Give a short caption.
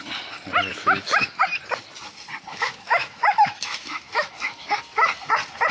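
German Shepherd puppies barking in repeated bursts of short, high-pitched yaps.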